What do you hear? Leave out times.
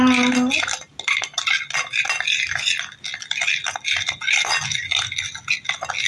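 Metal spoon scraping and clicking against a plate, stirring a thick paste of glue and magnetic iron powder in quick, irregular strokes.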